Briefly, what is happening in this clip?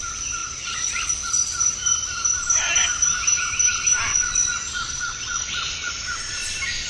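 Tropical forest birds calling and chirping over a steady high insect whine.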